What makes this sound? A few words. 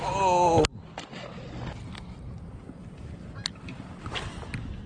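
goose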